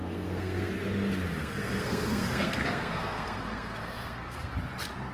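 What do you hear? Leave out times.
A car passing by on the street.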